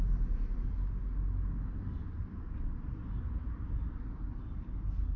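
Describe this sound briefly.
Outdoor background noise: a steady low rumble with a faint hiss above it and no distinct event.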